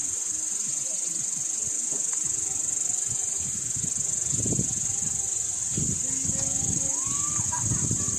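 Steady high-pitched chorus of insects, with irregular low rumbles that swell about four and a half seconds in and again near the end.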